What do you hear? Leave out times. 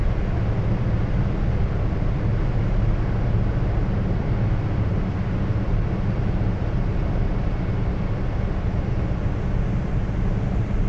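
Steady low rumble of tyres and engine heard inside a car's cabin while it cruises at highway speed, holding an even level throughout.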